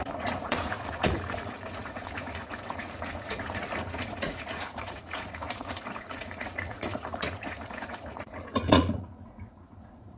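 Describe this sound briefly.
A pot of khichuri boils hard, bubbling and popping.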